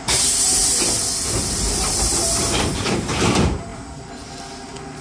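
Hankyu train's air-operated double sliding doors closing: a sudden hiss of air about half a second in as the leaves start to move, then the two leaves meet with a thud about three seconds later.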